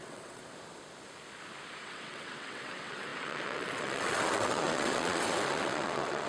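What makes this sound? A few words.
surf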